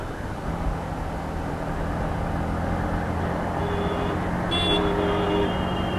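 Yamaha MT-15's single-cylinder engine running steadily at about 60 km/h, with wind rushing over the microphone and road noise. A brief pitched tone from traffic sounds about three and a half seconds in.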